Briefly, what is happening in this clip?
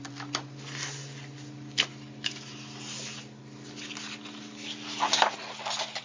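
Paper pages of a coloring book being handled, slid and turned, giving irregular rustles and soft taps, over a steady low hum.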